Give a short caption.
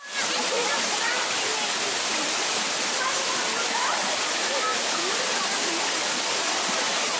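Steady rush of a waterfall and the stream running over rocks.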